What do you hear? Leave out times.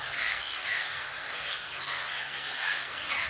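A large colony of grey-headed gulls calling, many birds at once, their calls overlapping without a break.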